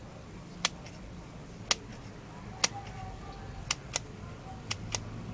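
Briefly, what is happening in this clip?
Hands handling a cloth shirt and small stickers on a wooden table: scattered sharp clicks and taps, about ten in all.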